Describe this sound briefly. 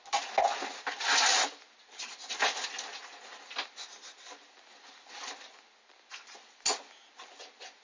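Hand-handling noise inside a reptile enclosure: irregular clattering, scraping and rubbing of objects, in clusters.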